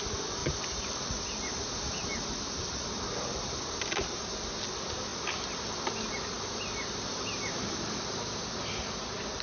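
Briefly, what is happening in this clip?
Honeybees buzzing in a steady hum over an open hive of a very large colony that seems unsettled.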